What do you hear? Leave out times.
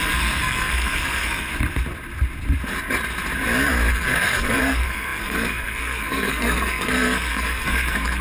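Honda CR250R 250cc two-stroke single-cylinder dirt bike running at speed along a dirt track, mixed with wind noise, with a few sharp knocks from bumps.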